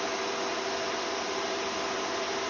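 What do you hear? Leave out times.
Bullard Cutmaster 42 vertical turret lathe running.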